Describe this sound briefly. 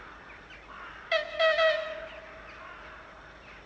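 Crows cawing again and again.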